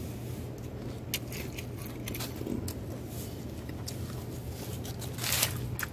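Paper and foil fast-food wrappers crinkling and rustling as they are handled: scattered faint crackles, with a louder rustle near the end, over a steady low hum.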